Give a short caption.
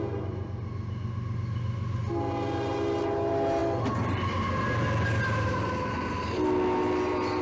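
Double-stack intermodal freight train rolling past, with steady wheel and car noise.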